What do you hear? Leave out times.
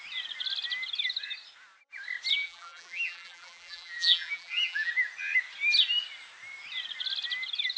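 Songbirds chirping and whistling in a busy chorus.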